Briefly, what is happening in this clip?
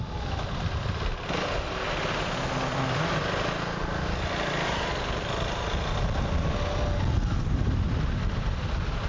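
Wind rumbling hard on a lav mic inside an open-face helmet while riding a KTM 390 motorcycle, over the bike's single-cylinder engine and traffic.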